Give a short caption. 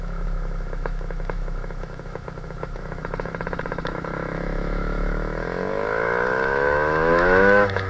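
Lambretta scooter's Casa Performance SSR265 two-stroke engine idling low.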